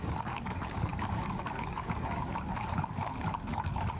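Horses' hooves clopping on a hard surface as a group of horses walks past, many irregular knocks over a steady background din.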